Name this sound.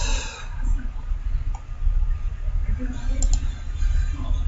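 mouse click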